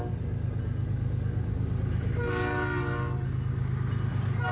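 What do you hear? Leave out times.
Norfolk Southern lead locomotive sounding its multi-chime air horn as it approaches and passes.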